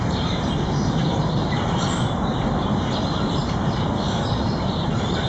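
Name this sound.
outdoor ambience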